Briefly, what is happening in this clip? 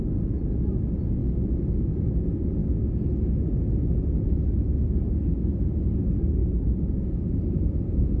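Jet airliner cabin noise while taxiing: a steady low rumble with faint, steady high engine tones above it.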